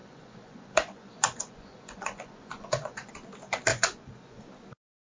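Computer keyboard typing: irregular keystrokes in short runs, stopping about four and a half seconds in.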